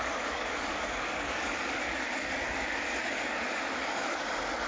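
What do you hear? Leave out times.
Shallow mountain river running low over a wide stony bed.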